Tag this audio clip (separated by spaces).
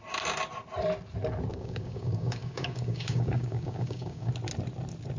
burn burning combustion crackle crackling fire fireplace flame flames hot logs open smoke spark sparks stove